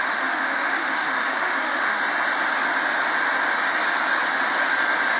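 Distant approaching freight train with GE diesel locomotives in the lead, heard as a steady rushing noise that slowly grows louder.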